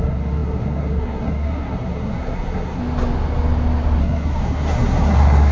railway station Zizkov - vehicle moving containers around
23 June 2011, 12:35